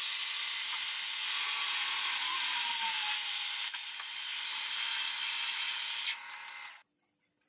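Metal lathe parting off a steel shaft, its sound sped up with the footage: a steady high hiss that stops suddenly about six and a half seconds in. After a short quiet comes a single knock near the end.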